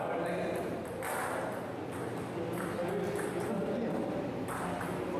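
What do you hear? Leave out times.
Table tennis rally: the ball clicking sharply off the rubber bats and the table in quick exchanges, over a murmur of voices in the hall.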